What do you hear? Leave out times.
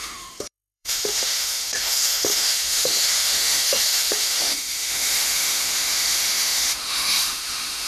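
Onions and vegetables sizzling in hot oil in an aluminium kadai, with a steel ladle knocking and scraping against the pan several times. Water poured in keeps the pan hissing.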